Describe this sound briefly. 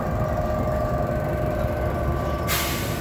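Inside a BredaMenarinibus Avancity city bus under way: steady engine and driveline rumble with a few steady whining tones.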